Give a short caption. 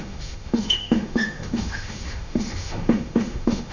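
Marker on a whiteboard as words are written.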